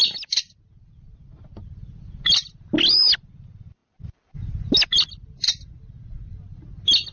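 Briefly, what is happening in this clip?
Buff-banded rail (sintaran sawah / weris) calls played as a bird-lure recording.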